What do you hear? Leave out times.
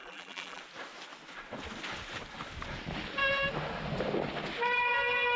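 Mountain-bike disc brakes squealing in a steady, high whistle-like tone while braking on a wet, snowy descent. There are four squeals.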